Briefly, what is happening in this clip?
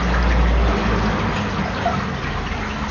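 Spring water trickling and running steadily in an underground stone channel, with a few faint clicks and occasional low rumbles.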